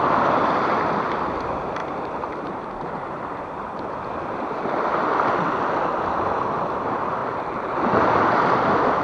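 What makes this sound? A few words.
ocean waves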